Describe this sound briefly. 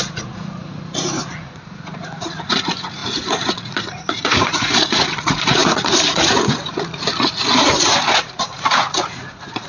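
A cardboard carton being opened by hand: a few sharp knocks and taps as the flaps are lifted.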